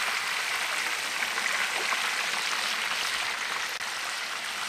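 Whole fish frying in hot oil in a wok, sizzling and crackling steadily.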